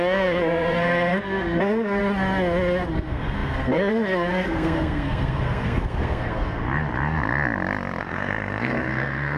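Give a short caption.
2015 KTM 125 single-cylinder two-stroke dirt bike engine revving hard under load.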